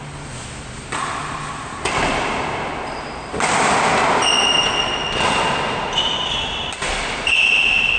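A badminton rally: a shuttlecock struck back and forth with rackets, sharp hits about a second apart ringing in a large hall. In the second half, sneakers squeak briefly on the court floor several times.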